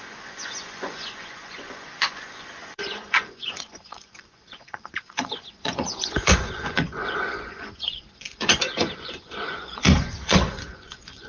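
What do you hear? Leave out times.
Scattered clinks and knocks of hand work on a building site.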